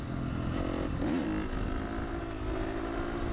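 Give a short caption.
Dirt bike engine running hard as the bike accelerates along a street. The pitch climbs and falls back several times as it revs and shifts.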